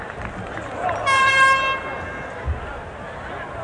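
A horn sounds once, a steady single-pitched tone lasting under a second, about a second in, over the murmur of a stadium crowd.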